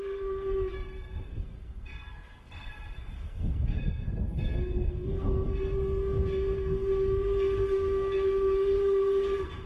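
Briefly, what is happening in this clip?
Steam whistle of York No. 17, a replica 4-4-0 American-type locomotive, blowing the grade-crossing signal of two long blasts, a short and a long.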